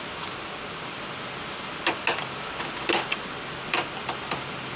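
Small sharp clicks and taps of a screwdriver and metal hinge parts as the display hinge of a Dell Inspiron 1525 laptop is screwed back on. About eight clicks at uneven spacing start some two seconds in, over a faint steady hum.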